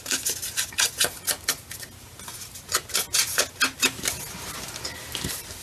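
Soft, irregular tapping and paper handling as an ink pad is dabbed and rubbed along the edges of paper cutouts and cards.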